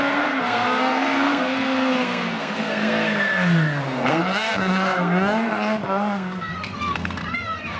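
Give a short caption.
Rally car engines at racing speed, their pitch climbing and dropping again and again as the drivers shift gears and lift off and back on the throttle.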